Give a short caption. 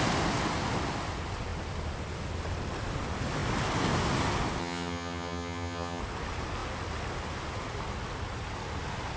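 Sea surf washing in over rocks.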